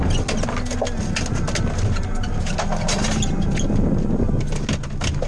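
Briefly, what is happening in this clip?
Outboard motor of a small boat running at idle, a steady low rumble, with scattered sharp clicks and knocks on the boat over it.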